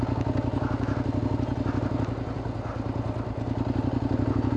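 Suzuki SV650S's V-twin engine running steadily at low revs, swelling a little near the end.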